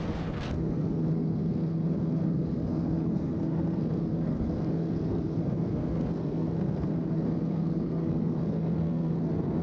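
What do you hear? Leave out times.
Single-cylinder motorcycle engine held at high revs at a steady top speed, with wind rushing over the microphone.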